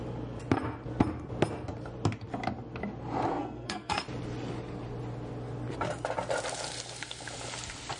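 Latches of a glass food-storage container clicking open and its lid clattering down on the countertop, then diced onion and bell pepper tipped into a saucepan of hot olive oil, starting to sizzle about five and a half seconds in. A steady low hum runs underneath.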